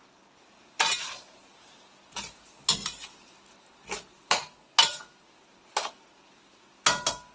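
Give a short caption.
Metal spatula clanking and scraping against a stainless steel wok while stir-frying noodles and cabbage.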